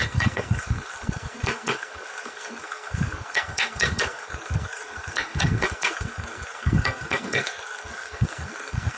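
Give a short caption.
Thin steel hand chisel cutting and scraping into a carved hardwood dome, heard as short irregular clusters of sharp clicks, over a steady hum.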